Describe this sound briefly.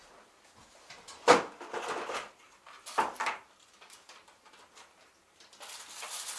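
Handling noises at a table as a cardboard box of chocolates is opened.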